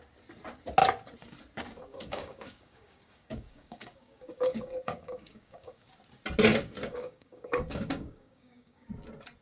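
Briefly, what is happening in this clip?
Irregular clicks, taps and scrapes of hand work on PVC drain pipe: fittings being handled and a brush dabbing PVC glue in a small metal can.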